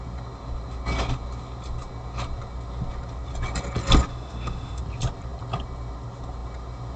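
Scattered clicks and taps of a computer keyboard and mouse, a few single strokes and a quick cluster about four seconds in that holds the loudest click, over a faint steady low hum.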